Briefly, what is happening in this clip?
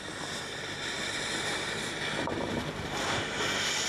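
A 'Black Death' firecracker from Pyro Moravia fizzling out ('verpufft') instead of going off with a full bang.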